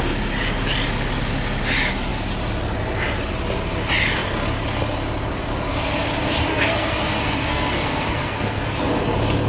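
Fire truck's diesel engine running steadily with a low hum.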